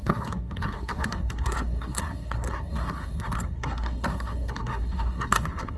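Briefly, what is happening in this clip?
Irregular light metal clicks and taps as the knurled rotary chuck is turned by hand and unscrewed from the shaft of a Doble TR3190 linear/rotary transducer.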